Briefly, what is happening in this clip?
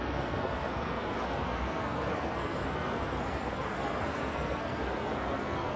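Water of a rocky stream rushing steadily: an even, unbroken noise.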